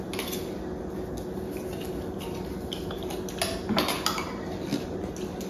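Metal spoon scraping condensed cream of chicken soup out of a tin can into a plastic mixing bowl: light clinks and scrapes of the spoon against the can and bowl, a few louder ones about three and a half seconds in.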